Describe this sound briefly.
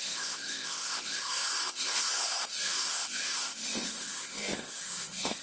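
Angle grinder with a thin cut-off disc cutting shallow crosshatch grooves into a rusty steel bar, a harsh metal-cutting screech over the motor whine.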